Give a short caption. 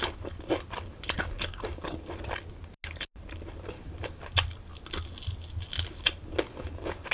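Close-miked chewing of crispy breaded fried food, with many irregular crunches.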